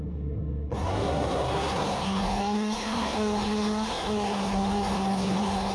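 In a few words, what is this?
chainsaw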